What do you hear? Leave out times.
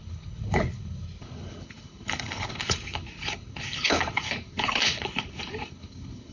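SodaStream Terra carbonating a bottle of water.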